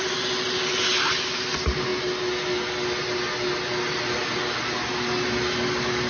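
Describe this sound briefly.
A ten-gallon Shop-Vac wet/dry vacuum running steadily, its motor giving a constant whine over the rush of air, with occasional short clicks and rattles.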